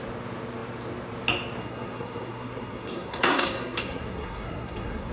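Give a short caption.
Small plastic bottle and cap being handled on a stone countertop.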